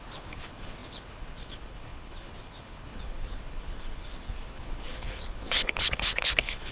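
A small pump-spray bottle of water squirted four or five times in quick succession about five and a half seconds in, misting a freshly dug coin to clean it. Faint high chirps, like distant birdsong, come and go before it.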